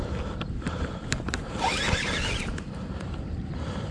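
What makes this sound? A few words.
water lapping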